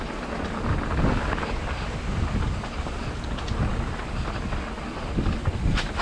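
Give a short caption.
Wind buffeting the microphone of a camera riding on a mountain bike, mixed with the tyres rolling over a dirt and gravel trail. The noise is steady and rough, rising and falling with the terrain.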